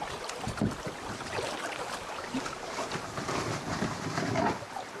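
Paddle strokes splashing and water lapping against the hull of a small paddled boat under way, with one sharp knock about a second in.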